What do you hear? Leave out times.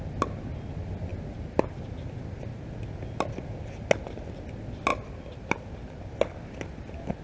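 A pickleball rally.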